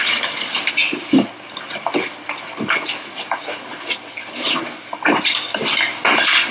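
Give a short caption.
Several people filing out of a small room: scattered footsteps and shuffling with small clinks and knocks.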